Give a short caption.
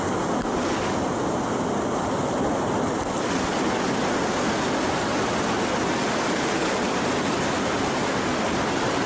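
Steady loud rushing of whitewater rapids on a fast mountain river.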